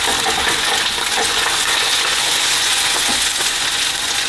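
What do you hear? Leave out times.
Ground chicken and an egg frying with a steady sizzle in a nonstick pan, stirred with a silicone spatula that scrapes and knocks against the pan now and then.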